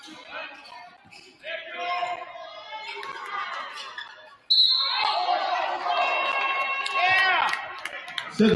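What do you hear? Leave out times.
A basketball bouncing on a hardwood gym floor during live play, mixed with the voices of players and spectators in the large hall.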